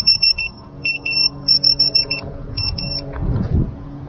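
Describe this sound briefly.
ViFLY Beacon lost-model alarm buzzer beeping rapidly in short bursts of high-pitched beeps, set off by its movement-triggered anti-theft ("stealing") mode as it is picked up and tossed.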